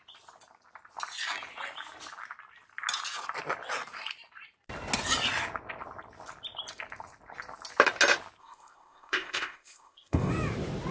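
Metal ladle clinking and scraping against a wok (kadai) of boiling curry, in short separate bouts, with one sharp clink about eight seconds in. Near the end an animal calls twice.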